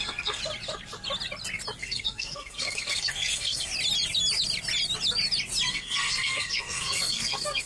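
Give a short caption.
A cage of young chickens peeping and cheeping continuously in short, high calls.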